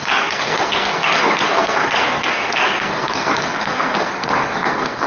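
Audience applauding, starting all at once and slowly dying down.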